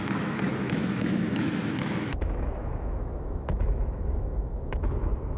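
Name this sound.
basketball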